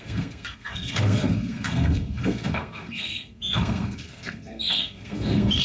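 Newly hatched canary chick giving a handful of short, high begging squeaks, over rustling and bumping as the fibre nest is handled.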